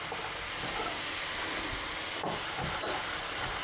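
Grated onion sizzling steadily in olive oil in a frying pan. About two and a half seconds in come a few sharp knocks of a chef's knife on a wooden cutting board as a garlic clove is chopped.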